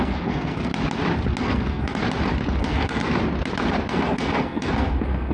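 A fireworks display going off in a rapid, irregular barrage of sharp bangs and crackles, several a second, with a continuous deep rumble underneath.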